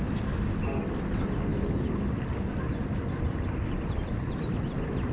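Gen 1 Kawasaki KLR650's single-cylinder engine idling as a steady low rumble, with faint bird chirps above it.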